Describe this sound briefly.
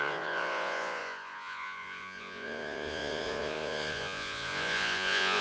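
BMW drifting, its tyres squealing steadily while the engine revs rise and fall.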